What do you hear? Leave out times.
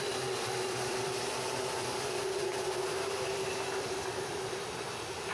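Hexacopter's six 2836 750kv brushless motors spinning 12x4.5 propellers in flight.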